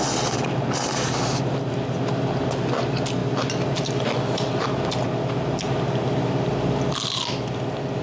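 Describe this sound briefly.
Close-miked slurping of noodles from a bowl of soup, several hissing slurps, with wet chewing and lip-smacking clicks in between.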